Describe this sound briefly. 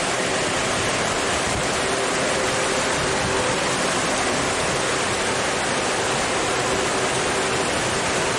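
Heavy rain pouring down in a steady loud hiss, with wind on the microphone.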